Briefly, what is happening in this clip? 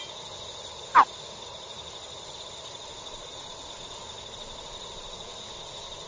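Dusk lakeside ambience: a steady high insect drone over a low outdoor hiss, with a few short bird calls.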